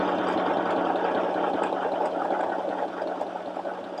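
FHSM 505 mini sewing machine running steadily as it sews a zigzag buttonhole side on stitch 7, getting gradually quieter toward the end.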